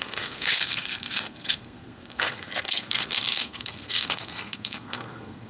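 Half-dollar coins clicking against one another and a paper coin-roll wrapper being torn and crinkled, in a string of sharp clicks and short rustles.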